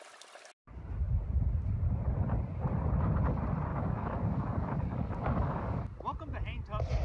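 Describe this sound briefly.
A mountain stream running with a steady, quiet rush of water.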